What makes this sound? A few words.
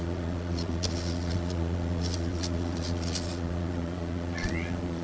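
puppy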